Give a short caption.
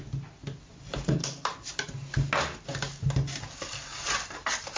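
Plastic case of an HP laptop battery pack being pried open with a screwdriver: many small clicks, cracks and scrapes of plastic.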